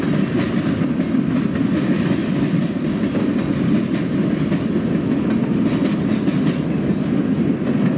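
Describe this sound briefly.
Freight cars of a CSX manifest train rolling past: a steady rumble with faint clicks of the wheels over the rail joints.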